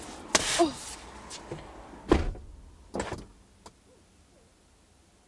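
Car door being forced shut against flat-pack furniture boxes that stop it closing: a heavy thump a little over two seconds in, a lighter knock about a second later, then the sound outside drops away.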